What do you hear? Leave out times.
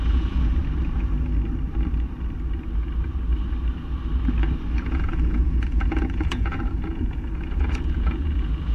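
Wind rushing over the microphone of a camera mounted on a hang glider in flight: a loud, steady, low buffeting rumble with a hiss above it.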